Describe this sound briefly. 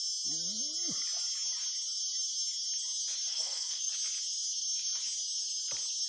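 Steady high-pitched drone of jungle insects.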